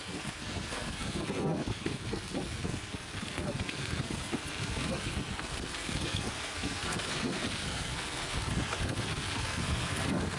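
Wind rushing over the microphone of a camera riding on a moving mountain bike, mixed with the steady rumble and crackle of knobby tyres rolling on a gravel road.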